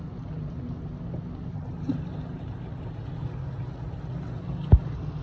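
Diced chicken frying in a non-stick pan, stirred with a silicone spatula, over a steady low rumble. There are a few sharp knocks of the spatula against the pan, the loudest about five seconds in.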